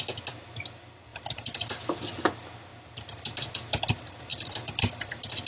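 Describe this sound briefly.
Typing on a computer keyboard: short runs of quick keystrokes separated by brief pauses, as numbers are keyed into a data table one value at a time.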